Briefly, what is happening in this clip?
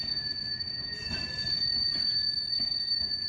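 Tarpaulin-covered steel-coil freight wagons rolling slowly over the rails, their wheels giving a steady high-pitched squeal over a low rumble.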